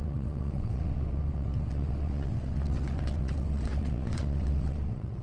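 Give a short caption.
City bus on the move, heard from inside the cabin: a steady low engine and road rumble.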